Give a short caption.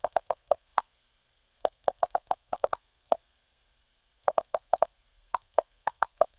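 Computer keyboard keys clicking in quick bursts of several strokes with short pauses between, as words are typed and deleted.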